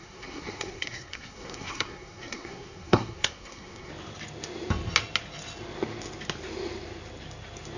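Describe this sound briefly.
Metal spoon clinking and scraping against a stainless steel pot and a tin can as food is spooned into the pot: a scattered handful of sharp clinks and taps.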